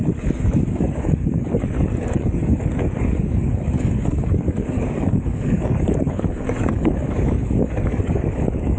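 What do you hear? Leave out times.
Wind rushing over an action camera's microphone as a mountain bike descends a dirt trail, mixed with the bike rattling over bumps and its tyres running over dirt and dry leaves.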